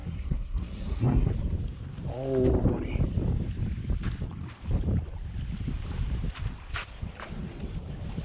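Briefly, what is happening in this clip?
Wind buffeting the microphone, a loud, uneven rumble, with scattered short knocks and rustles of handling.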